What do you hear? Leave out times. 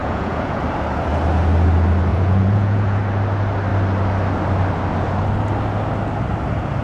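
Diesel fire apparatus engines running and vehicles passing on the road.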